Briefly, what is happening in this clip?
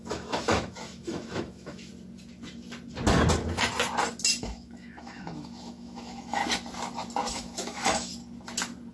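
Kitchen handling sounds: scattered clinks and knocks of metal spoons and utensils against containers.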